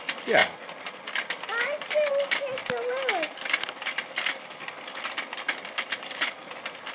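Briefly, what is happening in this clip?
Battery-powered toy fishing game running, its turning board and gears giving a steady, rapid clicking rattle.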